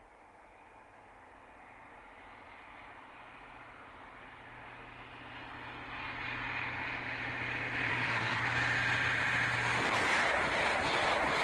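A High Speed Train (InterCity 125) approaching and passing at speed. A steady engine drone and a rushing rail noise grow louder for about ten seconds. The drone cuts off as the power car goes by, and the coaches then rush past with a rapid beat of wheels over the rails.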